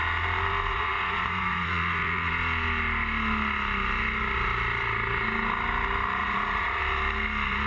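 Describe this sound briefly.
BMW R 1200 GS flat-twin engine running under way.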